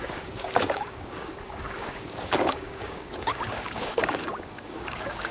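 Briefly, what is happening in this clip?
A small boat being rowed.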